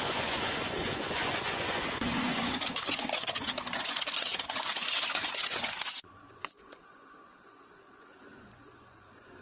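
A car tyre slowly rolls over and crushes objects, including drink cans and bottles, with loud, dense crackling and crunching for about six seconds. Then the sound cuts suddenly to a much quieter scene: a low steady engine hum with a few sharp clicks.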